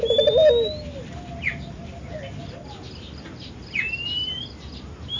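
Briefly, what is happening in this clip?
A puter dove cooing over and over.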